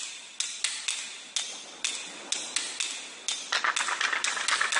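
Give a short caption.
Sharp clicking and clacking of a swarm of crabs' claws and legs.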